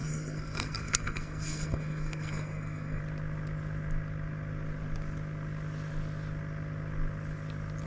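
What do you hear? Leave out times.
A small motor humming steadily at one low pitch.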